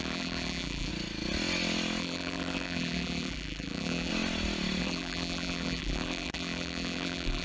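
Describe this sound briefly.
250cc off-road motorcycle engine running hard on a race course, its pitch rising and falling with throttle and gear changes.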